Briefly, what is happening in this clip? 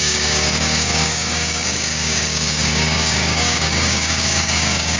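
An old backpack brush cutter's two-stroke engine running steadily at working speed while its spinning blade mows grass.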